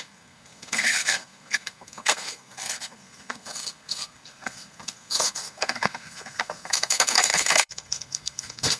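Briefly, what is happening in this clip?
Hand-tool strikes on bamboo: sharp knocks in quick runs of several.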